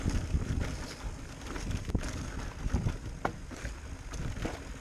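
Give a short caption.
Wind buffeting the microphone over the rumble of an electric mountain bike rolling along a dirt trail, with frequent small clicks and rattles from the bike over rough ground.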